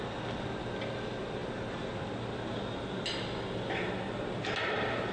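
A hand tool working a bolt on a steel jig frame: a few light metallic clicks, then one louder metal clank near the end, over a steady low hum.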